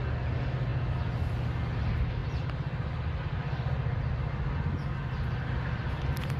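Metra diesel-hauled bilevel commuter train pulling away, a steady low rumble of its locomotive and rolling wheels on the rails.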